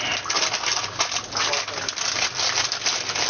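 Parchment paper crinkling and crackling irregularly as it is folded and pressed by hand into a packet around roasted peanuts.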